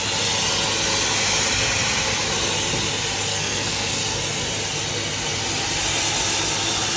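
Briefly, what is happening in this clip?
Pressure washer wand spraying a high-pressure jet of water against the side and wheels of an enclosed cargo trailer.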